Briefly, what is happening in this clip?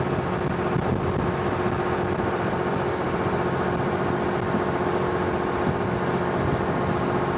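Longtail boat's engine running steadily at cruising speed: a constant loud drone with a steady whine, over a broad hiss.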